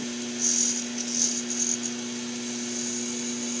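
Wood lathe running with a steady hum while a small wooden whorl spins on it. Short stretches of light, high scraping come from the wood being worked between about half a second and two seconds in.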